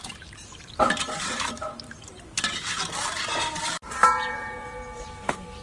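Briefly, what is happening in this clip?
A metal ladle stirring and scooping coconut milk in a stainless steel pot, with soft sloshing and scraping.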